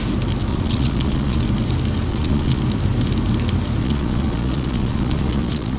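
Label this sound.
frying food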